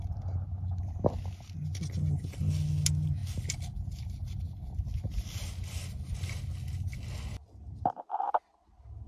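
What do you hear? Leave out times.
Hand tools and metal parts clinking and scraping during work under a car, over a steady low hum.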